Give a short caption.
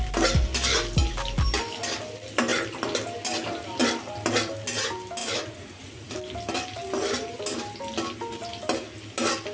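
Green chilli, ginger, cumin and mustard seeds sizzling in a little oil in a steel kadai as they are roasted, with a steel spatula scraping and tapping against the pan many times as they are stirred.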